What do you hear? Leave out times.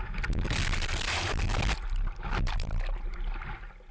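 Water rushing and splashing around a surfboard riding and paddling through surf, picked up by a camera mounted on the board's nose, with wind on the microphone.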